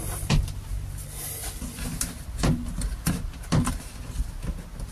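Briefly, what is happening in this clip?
Scattered knocks, clicks and rubs from objects and wood pieces being handled on a workbench, a few of them sharp and loud.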